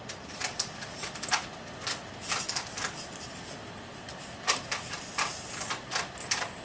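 Scattered light clicks and taps, irregular and unevenly spaced, from hands handling a small wooden model trebuchet and its string.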